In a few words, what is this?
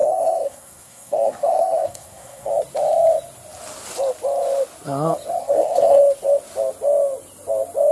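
spotted dove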